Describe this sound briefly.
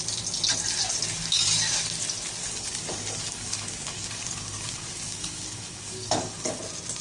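A Thai omelette of beaten egg and chopped garlic chives sizzling as it fries in an aluminium wok.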